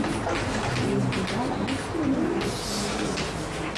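Scattered sharp taps of writing on a board, over a faint, low murmur in the room.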